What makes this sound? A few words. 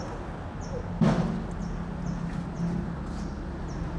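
knock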